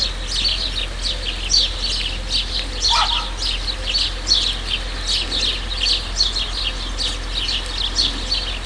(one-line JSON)
{"title": "Pothières, France - Silo", "date": "2017-07-31 14:20:00", "description": "Near a big wheat silo, rain is trickling from a metallic wall. Just near, some small dogs are barking at every fly taking flight. Sparrows are singing.", "latitude": "47.92", "longitude": "4.52", "altitude": "196", "timezone": "Europe/Paris"}